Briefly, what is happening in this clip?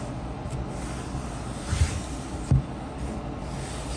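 A leather-bound Bible being handled and opened, its cover and thin pages rubbing and rustling, with three dull knocks as the book is moved about.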